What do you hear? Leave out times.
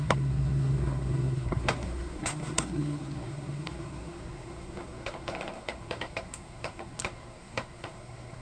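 Scattered clicking at a computer as images are stepped through.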